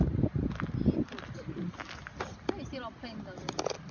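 Indistinct voices of people talking, with scattered sharp clicks and knocks.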